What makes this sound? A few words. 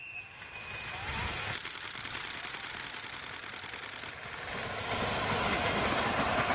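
train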